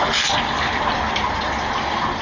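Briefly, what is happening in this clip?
Water dripping and splashing off a wet bicycle during a wash.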